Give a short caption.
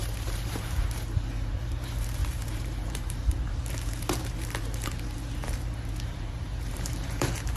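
Scissors cutting into a plastic-wrapped bubble-wrap parcel, with the crinkling and crackling of the plastic and scattered sharp clicks. A steady low hum runs underneath.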